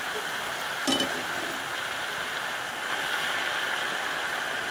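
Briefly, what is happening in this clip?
Leafy greens sizzling steadily in a wok over a wood fire while being stirred with a wooden spatula, with a few sharp knocks from the spatula against the pan.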